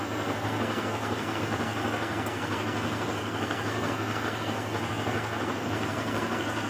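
Washing machine running: a steady low hum under constant mechanical noise. It is loud because the machine is broken down.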